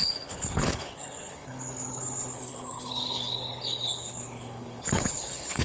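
Footsteps, two steps at the start and two more near the end with a pause of about four seconds between, over chirping birdsong. A faint low hum runs through the pause.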